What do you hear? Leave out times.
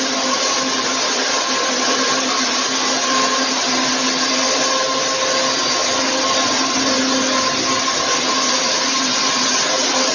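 A few knocks as the sofa is handled.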